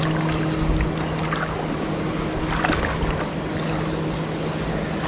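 Steady rush of water running through a shallow creek riffle. A steady low hum sits under it and fades about one and a half seconds in, and a few faint short high sounds come through.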